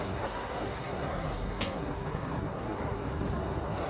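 City street ambience: a steady rumble and hiss of passing traffic, with one short sharp click about two seconds in.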